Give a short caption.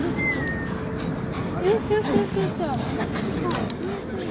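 Indistinct chatter of several people talking at once.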